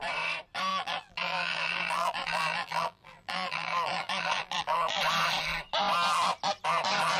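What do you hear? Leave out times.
A flock of domestic turkeys gobbling.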